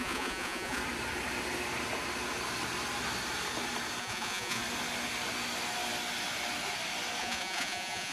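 Loram RG-401 rail grinder passing close by with its grinding stones working the rail: a loud, steady grinding hiss.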